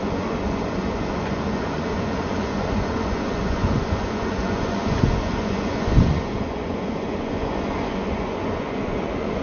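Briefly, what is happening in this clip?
Rooftop gas package unit running steadily on test, its newly replaced draft inducer motor running.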